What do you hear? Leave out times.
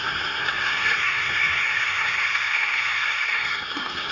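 Steam-locomotive running sound from a LokSound 3.5 DCC sound decoder played through the small 20x40 speaker of a Hornby OO-gauge Duchess model: steady rapid chuffing with hiss.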